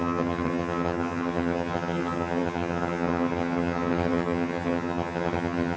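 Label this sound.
reversing beeper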